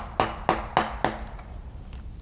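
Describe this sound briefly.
Hand-tool woodworking on a hewn log beam.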